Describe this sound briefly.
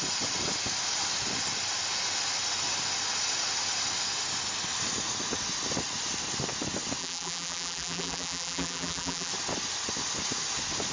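Engine running on a GEET fuel processor, idling under a steady loud hiss.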